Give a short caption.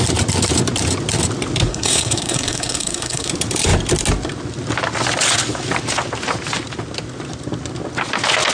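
Keys being typed in quick, irregular clicks.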